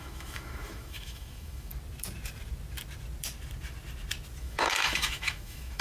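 A few sharp, small clicks of hard parts being handled, with the loudest clatter about four and a half seconds in: the DJI Osmo Pocket's small smartphone connector being plugged in and handled.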